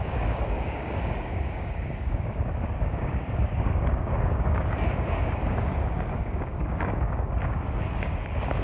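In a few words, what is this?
waves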